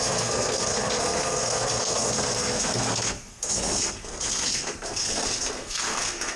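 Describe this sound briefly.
Water running from a gravity-fed shower head and splashing into the shower basin.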